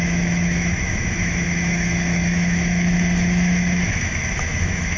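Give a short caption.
Car cabin noise while driving: a steady rumble of road and engine, with a low hum that comes and goes several times.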